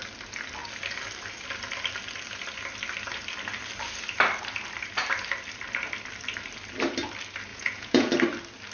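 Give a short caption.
Whole spices (green cardamom pods, bay leaf, cinnamon and cloves) sizzling in hot oil in a frying pan on very low heat.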